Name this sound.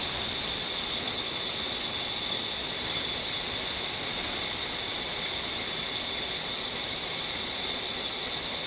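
band saw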